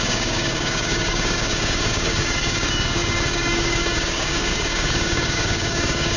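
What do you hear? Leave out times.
Ultrasport 496 light helicopter hovering just above the ground, its engine and main rotor running steadily at hover power.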